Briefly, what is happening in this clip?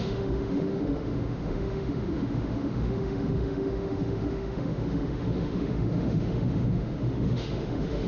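Inside a 1982 Comet IIM passenger coach moving at speed: steady rumble of the wheels running on the rails, with scattered sharp clicks and a steady hum that comes and goes.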